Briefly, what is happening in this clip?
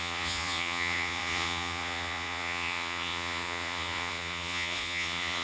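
Go-kart engine running, its pitch rising and falling with the throttle, over a steady rushing noise.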